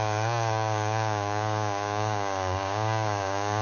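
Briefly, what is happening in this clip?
McCulloch Mac 850 two-stroke chainsaw running at full throttle while cutting into a bluegum log, its engine pitch wavering up and down as the chain loads in the wood.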